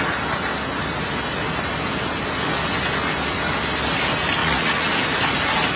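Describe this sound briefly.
Steady rushing noise of water pouring across the steel floor of a barge hold from a hose, washing down iron ore, over a steady low hum.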